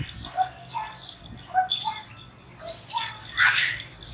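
Shiba Inu puppy whimpering in a string of short, high squeaks, with a louder, rougher cry about three and a half seconds in.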